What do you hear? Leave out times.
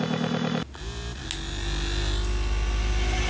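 Small motor of a rose-shaped vibrator buzzing with a pulsing rhythm.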